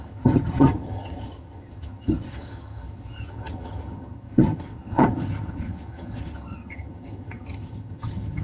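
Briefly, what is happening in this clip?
Carving knife slicing thin shavings from a fresh green stick: short, irregular cutting clicks and scrapes, a few sharper and louder than the rest.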